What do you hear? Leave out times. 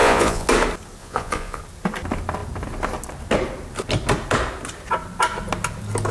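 Irregular clicks, taps and knocks from hands fitting plastic tubing and cables on a wall-mounted dosing-pump and manifold panel.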